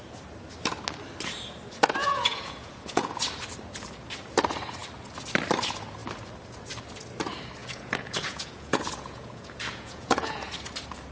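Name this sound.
tennis racket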